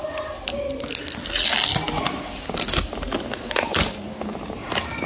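Clear protective plastic film being handled and peeled off a Casio G-Shock watch: irregular crinkling and tearing rustles with a few sharp clicks. The densest rustling comes about one and a half seconds in, and two clicks land close together about three and a half seconds in.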